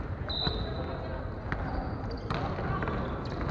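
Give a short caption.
Volleyball rally in a large gym hall.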